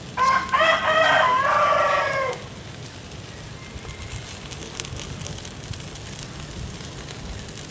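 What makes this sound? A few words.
rooster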